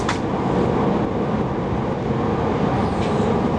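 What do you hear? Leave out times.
Passenger train running along the line, heard from inside the carriage: a continuous rumble of wheels on rails with a steady hum and a few sharp clicks.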